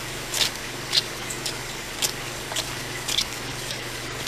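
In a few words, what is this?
stirring stick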